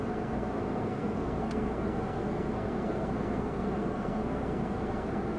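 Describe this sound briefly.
Car running, heard from inside the cabin as a steady hum.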